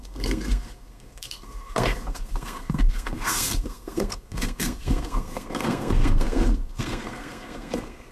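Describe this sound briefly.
Sealed, shrink-wrapped cardboard card boxes being pulled out of a cardboard shipping case and set down.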